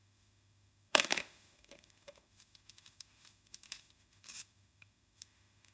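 A single sharp metallic clink about half a second in, as a steel valve-body bolt is set down on the transmission case, followed by faint scattered clicks and rustling from gloved hands handling the bolts.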